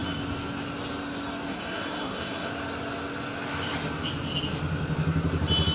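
Automatic paper plate and dona making machine running: a steady mechanical hum with a constant tone. Over the last two seconds a fast, even pulsing from its drive grows louder.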